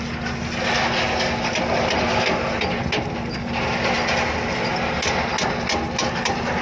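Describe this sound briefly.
Sharp clicks and taps from hands fixing sensor wiring in place in an excavator engine bay.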